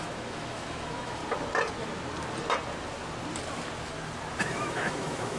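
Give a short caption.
Large pot of water at a rolling boil, hissing and bubbling as thin wheat noodles are stirred in it with long metal chopsticks. A few sharp clinks come through.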